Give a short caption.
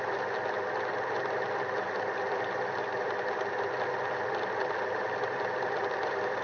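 Steady, unchanging soundtrack drone: a dense, even hum of many held tones that neither rises nor falls.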